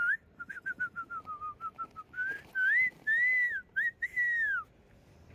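A person whistling a tune: a rising whistle, then a quick run of short notes stepping down in pitch, then a few longer arched notes, ending in a falling whistle about four and a half seconds in.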